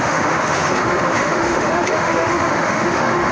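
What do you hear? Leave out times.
Tractor engine running steadily, heard from the driver's seat while it pulls a hay rake across a field.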